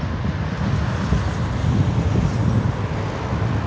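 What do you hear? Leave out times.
Canadian Pacific autorack freight cars rolling past: a steady rumble of steel wheels on the rails.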